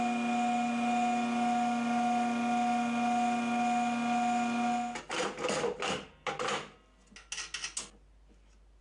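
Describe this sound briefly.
A plug clicks into its socket.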